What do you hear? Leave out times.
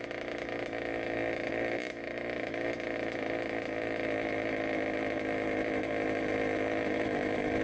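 Kawasaki KX100's two-stroke single-cylinder engine running while the bike is ridden. The revs rise and fall with the throttle, dropping off several times and climbing again.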